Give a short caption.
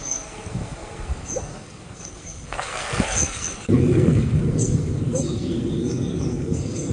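Pond water splashing and sloshing as a man wades, handles fish and dips under.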